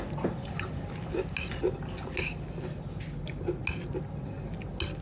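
Metal spoon clinking and scraping against a plate while eating, with about five sharp clinks spread over a few seconds and softer ticks between them.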